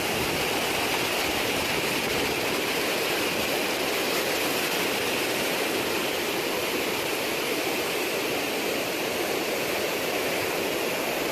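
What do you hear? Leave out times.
Ocean surf washing onto a sandy beach, a steady even rush of water with no distinct breaks.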